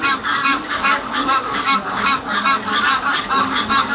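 A flock of geese honking: a dense, unbroken run of short, overlapping calls, several a second.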